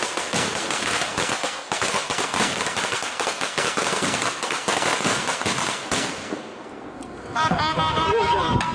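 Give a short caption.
A long string of firecrackers going off, a rapid crackle of many sharp bangs.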